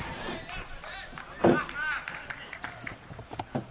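Men's voices calling out short shouts across an outdoor football pitch, with a few sharp knocks and one louder thud a little before halfway through.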